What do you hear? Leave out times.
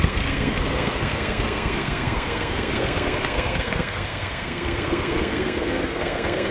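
Model railway train running along the track, heard up close from a camera riding on the train just behind the locomotive: a steady rumble of small wheels on the rails and the running gear.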